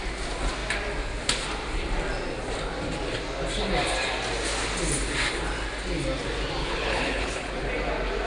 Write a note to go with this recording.
Voice conversations between staff, Construction workers are arranged exhibition, the third floor, The museum exhibition is arranged, Binaural recording, Zoom H6+ Soundman OKM II (Power Station of Art 20131201-1)